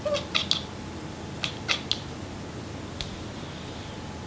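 Bengal cat giving short, high-pitched chirps and squeaks in quick runs of two or three, with a single chirp near the end.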